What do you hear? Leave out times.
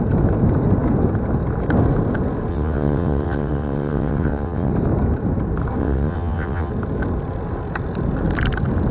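Steady wind and road noise from a ride along a paved road, with scattered small clicks and rattles.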